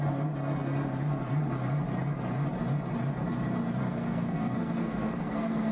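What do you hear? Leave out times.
Lamborghini Aventador LP700-4's 6.5-litre V12 running at a steady idle.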